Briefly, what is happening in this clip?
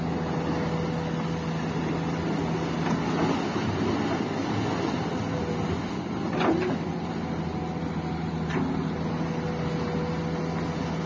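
Komatsu crawler excavator's diesel engine running steadily under digging load, with a steady whine, as the bucket works in the river water. A few sharp knocks stand out.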